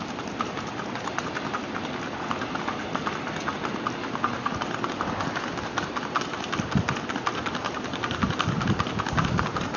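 Rapid, even hoofbeats of a Paso Fino horse under saddle, moving in the breed's quick four-beat gait on a hard path. The hoofbeats cut off near the end.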